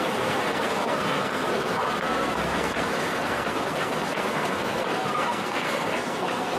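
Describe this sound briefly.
Footsteps of many runners passing on a paved street, a continuous patter of shoe strikes.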